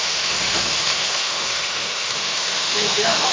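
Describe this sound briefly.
Whole tilapia frying in hot oil in a pot: a steady, dense sizzle.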